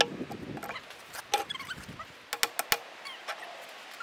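Sharp clinks and knocks of a steel pipe wrench and hydraulic cylinder parts being handled as the piston nut is worked loose, a few scattered and several in quick succession in the second half.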